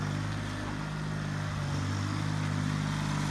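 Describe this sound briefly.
McCormick G51R compact tractor's engine running at a steady, even speed as the tractor drives slowly around.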